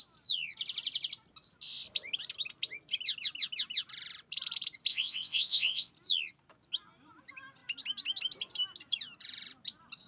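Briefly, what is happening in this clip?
Caged European goldfinch singing.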